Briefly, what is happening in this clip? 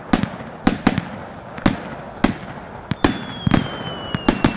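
Fireworks going off in rapid volleys of bangs and crackling aerial bursts.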